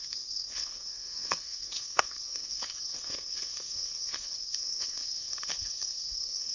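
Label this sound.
insects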